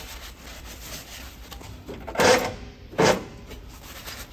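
Paper shop towel rubbing and wiping over a cast-iron engine block and into its open cylinder bores, mopping up dirty penetrating oil from the piston tops. There are two louder wiping strokes a little past the middle.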